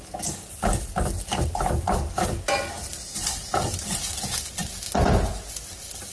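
Wooden spoon stirring long-grain rice and sliced onion toasting in a stainless steel skillet: irregular scrapes and rustles of dry grains against the pan, over a light sizzle. One louder knock a little after five seconds in.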